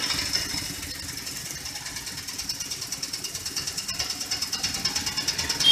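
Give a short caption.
An engine running steadily amid general background noise.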